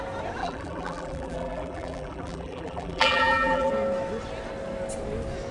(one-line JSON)
{"title": "frankfurt, fahrtor, bells", "date": "2011-09-01 10:00:00", "description": "bells, silence in the city", "latitude": "50.11", "longitude": "8.68", "altitude": "105", "timezone": "Europe/Berlin"}